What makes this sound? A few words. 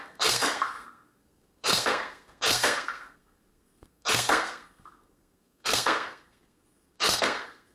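airsoft rifle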